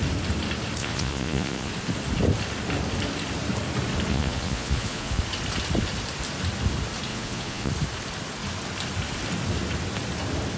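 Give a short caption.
Steady rain in a windy thunderstorm.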